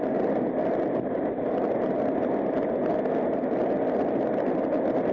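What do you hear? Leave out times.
R32 subway train running through a tunnel: a loud, steady rumble of wheels on rail and motors, heard from the front of the car.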